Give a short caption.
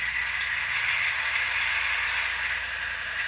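The diesel prime mover sound of the N scale Union Pacific GTEL turbine A unit, played by its ESU LokSound 5 decoder through the model's small speaker. It is a running engine sound with a low, evenly pulsing rumble.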